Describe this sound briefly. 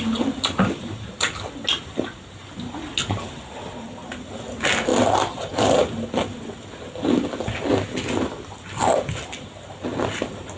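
Crunchy chewing and biting of bhujia, the crisp fried gram-flour noodle snack: many short, irregular crunches.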